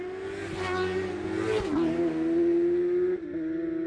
bob smith spring cup ... classic superbikes practice ... luhd pm-01 mics to zoom h5 ...